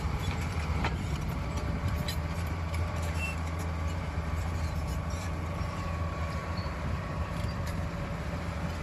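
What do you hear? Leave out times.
Crawler bulldozer's diesel engine running steadily under load as the dozer pushes through dirt and brush, with scattered sharp clicks and snaps over the engine.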